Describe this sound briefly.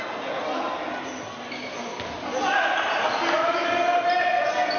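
A handball bouncing on a wooden sports-hall floor amid players' and coaches' shouts, all echoing in a large hall.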